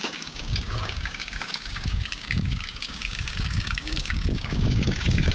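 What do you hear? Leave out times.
Water gushing steadily from a stone spout tap and splashing onto the stone basin below.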